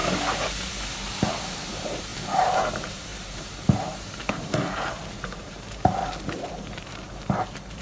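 Wooden spoon stirring polenta in a pot: cornmeal fried in butter, with boiling salted water just added, bubbling and sizzling. Now and then the spoon knocks sharply against the pot.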